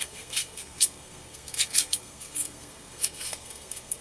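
A thin craft-knife blade carving and trimming a small block of polystyrene foam, about ten short, irregular scraping cuts, the sharpest about a second in and around two seconds in.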